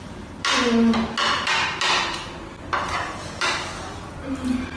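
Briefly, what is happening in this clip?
Spoons clinking and scraping against plates while eating, in irregular sharp clinks.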